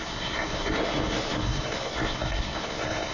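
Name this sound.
Stirling engine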